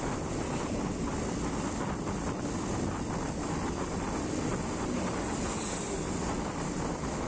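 Bajaj Pulsar motorcycle running steadily at road speed, with wind buffeting the phone's microphone.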